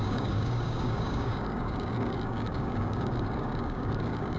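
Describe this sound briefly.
Steady engine and road noise from inside a car driving at highway speed, picked up by a dashcam microphone.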